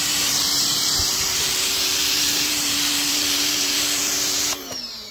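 A pressure washer with a foam cannon sprays soap foam in a steady, loud hiss over a steady motor and pump hum. About four and a half seconds in, the spray stops and the motor winds down, falling in pitch.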